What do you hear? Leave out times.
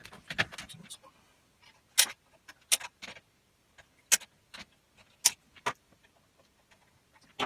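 Sharp, irregular clicks of side cutters snipping the legs of two bridge rectifiers on a Denon AV receiver's power-supply board, with fainter clicks of metal parts and tools between the louder snips.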